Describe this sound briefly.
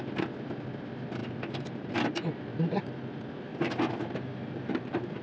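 A steady low mechanical hum runs under scattered sharp clicks and knocks of hands and tools handling the wiring of an outdoor air-conditioner unit.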